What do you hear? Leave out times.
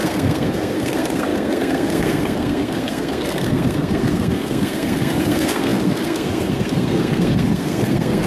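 Mountain bike rolling over a loose sandy dirt track: steady tyre noise with small rattles and ticks from the bike, mixed with wind on the microphone.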